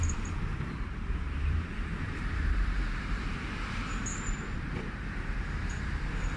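Steady low rumble and hiss of distant road traffic, with a few brief high squeaks.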